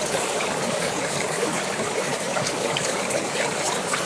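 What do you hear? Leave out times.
Waterfall: water falling and splashing steadily, an even rushing with small splashes through it.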